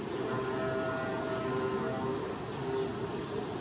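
Steady workshop background noise, an even hum and hiss, with a faint steady humming tone in the first half.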